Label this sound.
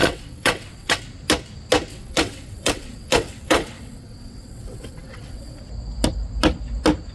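chopping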